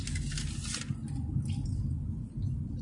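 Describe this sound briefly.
Steady road and engine rumble inside a moving car's cabin.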